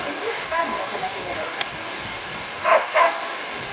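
A dog running an agility course barks twice in quick succession about three seconds in, over a steady rushing background noise.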